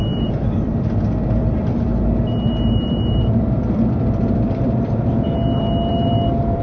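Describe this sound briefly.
Cabin noise of the Shanghai Maglev train accelerating at around 150 to 200 km/h: a steady rumble with a hum that slowly rises in pitch as the train gathers speed.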